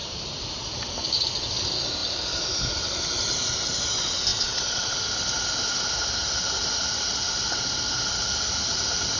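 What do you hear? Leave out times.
Roundhouse Lady Anne live-steam garden-railway locomotive running with its train: a steady hiss of steam with some rattle from the track.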